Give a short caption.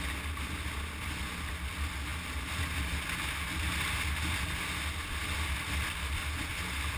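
KTM 400 EXC single-cylinder four-stroke enduro motorcycle running along a rough dirt lane, with wind rushing over the microphone.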